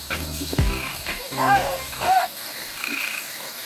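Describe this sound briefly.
Frogs croaking in a low, pulsing chorus.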